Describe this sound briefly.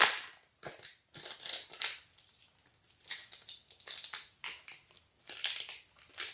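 Foil wrapper of a Pokémon Silver Tempest booster pack crinkling and tearing as it is ripped open and the cards are pulled out, in irregular crackly bursts.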